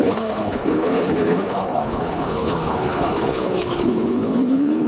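Motocross dirt bike engines revving, the pitch climbing and dropping repeatedly with the throttle.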